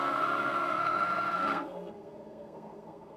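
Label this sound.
cutting machine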